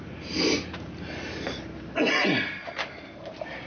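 A person coughs in two short bursts: a softer one about half a second in, then a louder one a little after two seconds.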